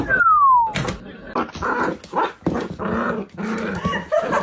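A dog growling and whimpering in a run of short sounds from about one and a half seconds in. Before that come a few clicks and a short falling whistle-like tone.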